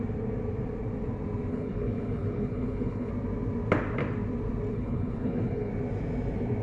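A steady low mechanical hum with a faint even hiss, broken about halfway through by a sharp tap and a smaller one just after.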